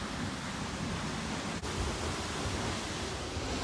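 A large waterfall crashing onto rocks close by, a steady rushing of falling water.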